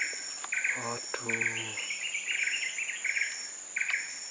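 Swamp insects chirping: clusters of rapid pulsed chirps, over a steady high-pitched insect whine.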